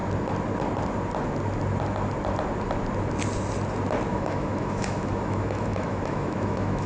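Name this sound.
stylus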